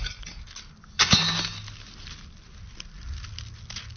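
Digging in soil to free a buried metal object: scraping, crunching and tearing of dirt and roots, with one sharper, louder scrape about a second in.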